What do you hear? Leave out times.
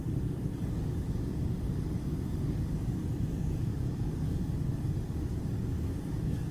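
Steady low-pitched cabin noise inside a Boeing 747 descending on approach to land: engine and airflow noise, even throughout with no distinct events.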